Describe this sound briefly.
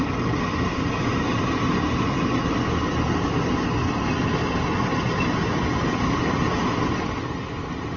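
Pot of udon noodles at a hard boil on a gas stove.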